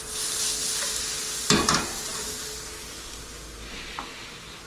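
Chopped onion, carrot and garlic sizzling in a skillet while being stirred with a wooden spoon, with one loud knock about two seconds in. The sizzle fades in the second half, with a few light clicks near the end.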